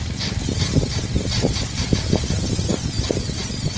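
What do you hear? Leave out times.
Lure-coursing machine running, its motor humming low while the line pulls the lure over the pulleys with a faint high whine that slides in pitch, over a run of irregular quick clicks.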